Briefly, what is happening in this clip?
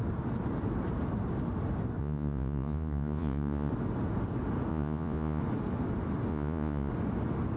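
Cabin noise inside an N700 series Shinkansen running at speed: a steady low rumble of wheels, track and rushing air at an even level.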